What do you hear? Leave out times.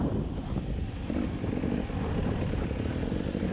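Off-road dirt bike engine revving up and down as the rider opens and closes the throttle through the turns, with short drops in engine note several times, heard up close from on the bike.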